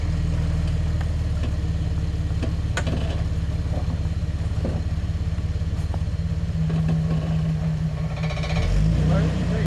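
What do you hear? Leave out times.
Jeep Wrangler TJ's 4.0-litre inline-six running steadily at low revs while crawling over rock and mud, with several knocks and crunches of tyres and underbody against rock.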